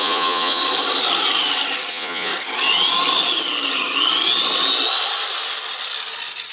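Corded electric drill running with its chuck end held under water, churning it. The motor whine dips and rises in pitch midway, then the drill slows and stops near the end.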